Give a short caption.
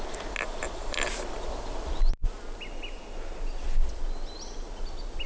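Wind rumbling on the phone's microphone in open outdoor air.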